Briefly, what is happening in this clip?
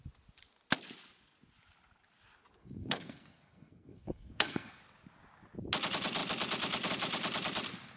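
Fully automatic gunfire from military small arms, among them an Uzi-type submachine gun and a belt-fed machine gun.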